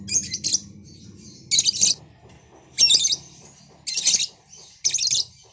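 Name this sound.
lovebird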